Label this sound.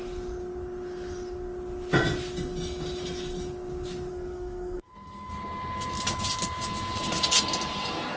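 welder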